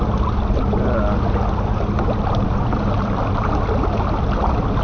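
Electric trolling motor pushing a john boat, humming steadily with water noise around the hull.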